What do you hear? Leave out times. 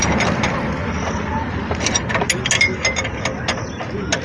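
A steel spanner clinking and clicking irregularly as it turns the nuts on a truck's leaf-spring U-bolts.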